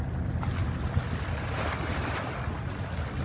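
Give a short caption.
A boat's engine running with a steady low rumble, with water washing and wind buffeting the microphone.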